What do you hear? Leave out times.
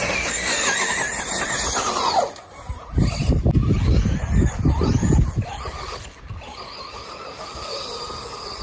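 Electric RC car's motor and drivetrain whining, its pitch rising and falling again and again as the car accelerates, spins and slows with tape-wrapped rear wheels sliding on grass.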